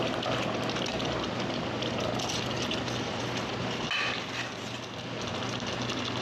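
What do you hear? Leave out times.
Caramel-and-milk syrup with hominy corn boiling in a steel pan, a steady bubbling and crackling.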